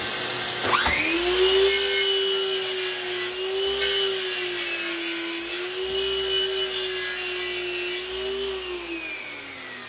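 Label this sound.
power saw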